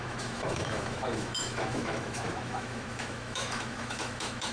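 Kitchen clatter: scattered clinks and knocks of metal pots, lids and bowls, one ringing briefly about one and a half seconds in, with a quick run of light knocks near the end, over a steady low hum.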